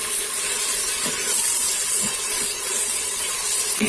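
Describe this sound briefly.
Diced vegetables and turkey sizzling in an electric multicooker pot, a steady hiss, with light scrapes of a silicone spatula stirring.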